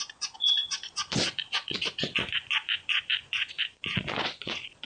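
Fidget spinner spinning on a plastic placemat, giving a faint scratchy rattle that pulses about four or five times a second, with a few sharper knocks among it.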